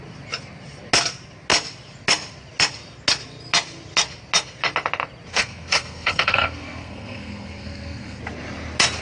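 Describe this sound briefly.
Hand hammer forging a red-hot steel billhook blade on a small post anvil.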